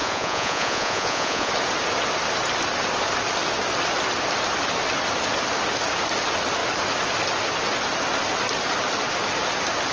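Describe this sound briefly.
Steady rain falling: an even hiss with many small, scattered ticks of single drops.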